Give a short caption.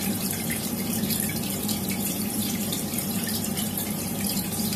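Reef aquarium water circulating: faint, steady trickling and dripping over a low, even hum.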